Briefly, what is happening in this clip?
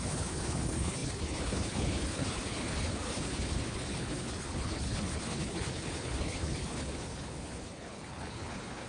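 Waterfall pouring through a hole in a rock roof into a churning plunge pool: a steady, dense rush of falling water.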